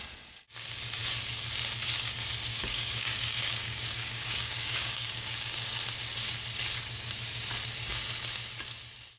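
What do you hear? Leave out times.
Thinly sliced meat sizzling in a frying pan while it is stirred with chopsticks.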